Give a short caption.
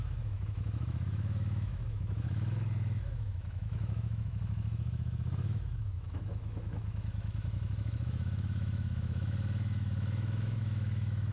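An ATV engine runs steadily under throttle as it is ridden over rough ground.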